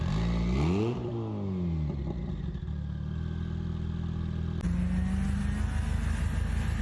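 A car engine revs up and drops back, then runs at a steady pitch. Near the end the sound cuts abruptly to a second car, a Subaru Impreza wagon, its engine running steadily.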